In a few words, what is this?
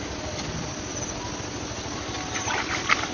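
animal chirp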